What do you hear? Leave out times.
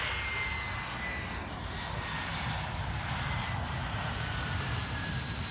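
Military fighter jet engine running on the runway: a high turbine whine over a heavy rush of jet noise.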